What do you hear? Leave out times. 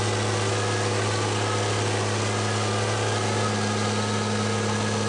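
Dodge Ram mega mud truck's diesel engine running at steady high revs, a constant deep drone with a higher wavering whine above it.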